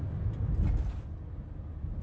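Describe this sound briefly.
Steady engine and road rumble inside a van's cabin while driving.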